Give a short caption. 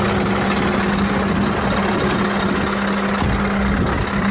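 Scania R560's 16-litre V8 diesel idling steadily.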